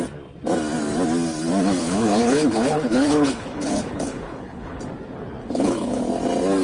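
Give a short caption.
Dirt bike engine heard from on board, revving up and down as the rider works the throttle over the track, with wind buffeting the microphone.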